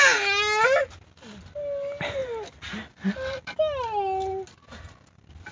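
A toddler whining and crying: three drawn-out wails, each falling in pitch, with a short whimper between them. The first wail is the loudest.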